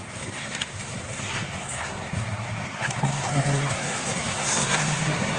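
A foil-wrapped fish is flipped on a gas grill grate with wooden spatulas: scattered knocks and scrapes of wood on the grate and crinkling of aluminium foil. A low steady hum comes in about three seconds in.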